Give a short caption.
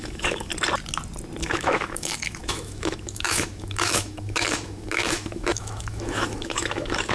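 Close-miked eating sounds: wet slurping and chewing of black bean noodles (jjajangmyeon) and biting into crisp fried dumplings, with many short crunches and clicks throughout.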